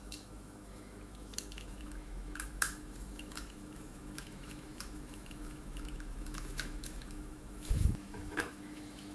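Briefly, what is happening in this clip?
Scattered small clicks and taps from handling a plastic two-pin plug and a small screwdriver while its terminals are being wired and screwed down, over a steady faint hum.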